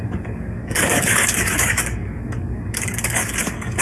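Crinkling and rustling of a paper gift bag and its packing as items inside it are adjusted by hand, in two bursts of rapid crackle: one about a second in and one near three seconds.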